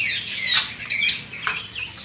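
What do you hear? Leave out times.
Many caged songbirds chirping and calling over one another in quick short notes and whistles.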